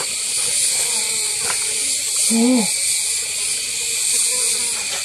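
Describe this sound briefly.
Steady high-pitched buzzing of forest insects.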